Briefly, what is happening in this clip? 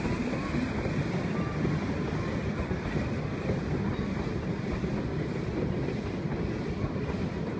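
Narrow-gauge steam train's wooden passenger carriages rolling steadily across a timber trestle bridge, their wheels running on the rails without a break.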